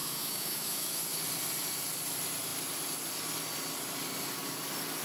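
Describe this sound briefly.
Wood-Mizer LT35 HD sawmill engine idling.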